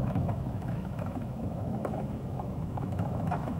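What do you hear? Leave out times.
A few light, scattered clicks of typing on a keyboard over a faint steady background hum.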